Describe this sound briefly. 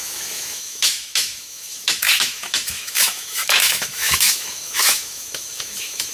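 A steady high insect drone.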